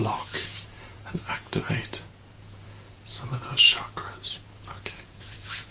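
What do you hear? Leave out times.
A man whispering close to the microphone in short, broken phrases.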